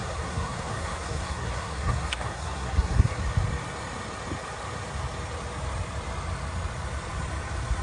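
Mercedes-Benz ML350's 3.7-litre V6 idling steadily, with wind buffeting the microphone, strongest about three seconds in.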